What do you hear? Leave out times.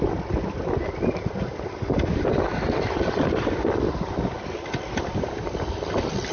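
Wind noise on the microphone of a camera riding on a moving bicycle, mixed with the steady rattle and dense small clicks and knocks of the bike rolling over pavement.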